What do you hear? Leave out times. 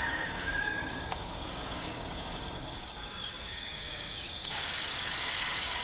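Steady, high-pitched drone of an insect chorus in tropical swamp forest.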